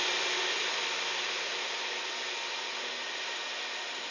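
KiHa 40-series diesel railcar train (KiHa 40 and KiHa 47 cars) running away down the line: a steady rushing of engines and wheels, fading smoothly as it recedes.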